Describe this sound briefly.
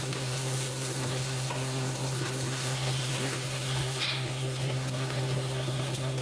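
Egg, onion and rice sizzling in a hot wok as a metal wok ladle stirs and scrapes through them, over a steady low hum.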